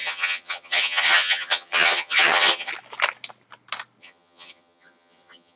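A hockey card pack's wrapper being torn open and crinkled, a run of irregular crackling bursts that die away about three and a half seconds in.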